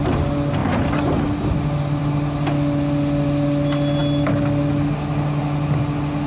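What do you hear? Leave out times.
Geesink Norba refuse truck's rear bin lift working: a steady hum from the engine-driven hydraulics as a wheelie bin is raised and tipped into the hopper.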